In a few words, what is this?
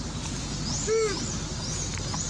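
animal call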